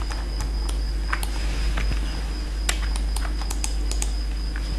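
Scattered computer keyboard key presses and mouse clicks, irregular and sparse, over a steady low electrical hum and a faint high whine.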